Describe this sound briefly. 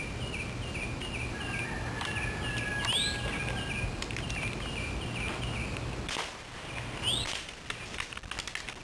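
Sharp cracks of Crosman 1377 multi-pump pneumatic pellet pistols firing at balloon targets.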